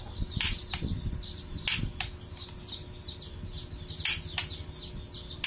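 Kitchen-lighter piezo igniter clicked repeatedly, sending sparks across bare wire tips for a PVC air gun. It makes sharp snaps every second or two, often two in quick succession. Birds chirp throughout with short, high, falling calls.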